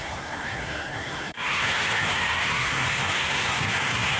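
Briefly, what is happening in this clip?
Steady running noise inside a Bangkok Purple Line metro car, with a faint steady whine.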